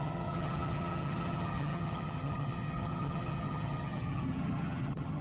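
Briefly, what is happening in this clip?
Electric motor and propeller of an FPV flying wing whining steadily over rushing air.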